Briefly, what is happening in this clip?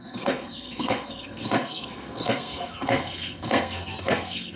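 Kitchen knife chopping bitter melon on a wooden cutting board.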